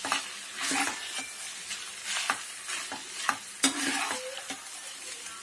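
Perforated steel spoon stirring and tossing cooked basmati rice in a nonstick kadai, with irregular scrapes and clicks against the pan over the sizzle of hot ghee.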